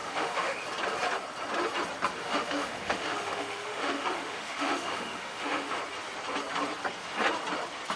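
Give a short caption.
15-inch gauge miniature railway carriage running along the track, its wheels clicking and clattering over the rails under a steady rushing hiss.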